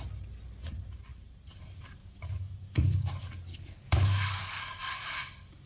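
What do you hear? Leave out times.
Hands kneading soft bread dough on a floured wooden board, with two dull thumps as the dough is pressed and dropped onto the wood.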